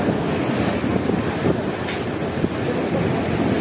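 Small surf waves washing up and foaming over a sand beach, with wind buffeting the microphone.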